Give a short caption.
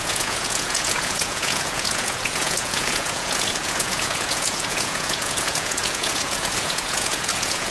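Steady rain: an even hiss dotted with many small drop ticks.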